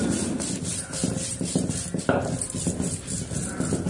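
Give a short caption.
Spice paste being ground on a sil-batta.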